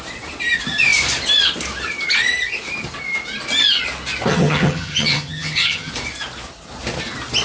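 Young male Harzer Roller canaries giving short chirping calls, with wing flutters as they fly about the flight box. A louder knock comes about four and a half seconds in.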